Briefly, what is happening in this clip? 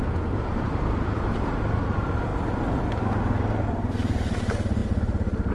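Suzuki DR650's single-cylinder four-stroke engine running under way on a loose dirt track.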